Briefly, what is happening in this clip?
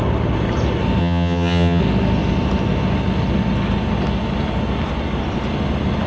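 Steady low engine drone of boats motoring on the harbour, an even rumble with no sharp events.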